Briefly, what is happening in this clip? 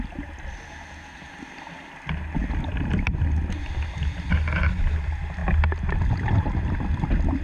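Underwater sound of a scuba descent.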